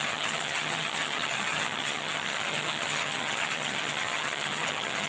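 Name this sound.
rain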